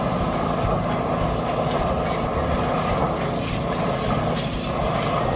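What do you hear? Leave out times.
A high-pressure drain jetter running steadily as it jets a sewer pipe packed with toilet paper, mixed with wastewater gushing and splashing out of the pipe into the manhole as the blockage is pulled loose.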